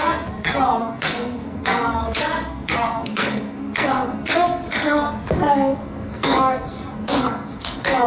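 Metal tap shoes striking the floor in slow flap ball changes: crisp taps about two a second at slightly uneven spacing, each with a brief metallic ring.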